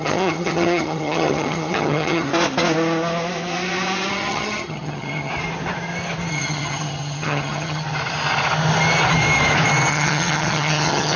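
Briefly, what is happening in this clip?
Rally cars at full attack on a wet tarmac stage, passing one after another. The engines rev hard through the gears, with strings of sharp pops as the throttle comes off and on, and spray hisses off the tyres.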